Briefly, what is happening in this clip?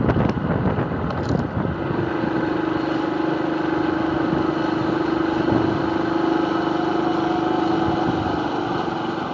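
Motorcycle engine running as the bike rides slowly.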